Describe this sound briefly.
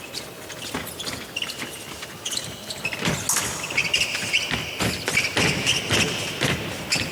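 Épée fencers' footwork on the metal piste.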